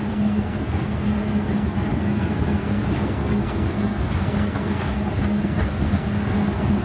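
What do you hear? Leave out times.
Freight cars (spine flatcars and tank cars) rolling slowly past on steel wheels: a steady rumble and clatter from the wheels on the rails.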